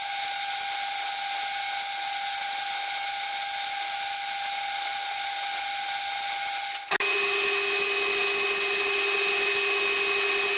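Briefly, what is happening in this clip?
Metal lathe running with a steady whine while a narrow ground grooving tool undercuts a spinning bronze crosshead casting.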